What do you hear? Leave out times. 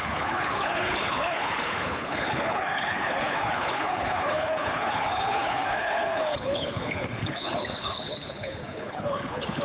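Live game sound of a basketball game in a large gym: a ball bouncing on the hardwood court amid indistinct voices of players and spectators.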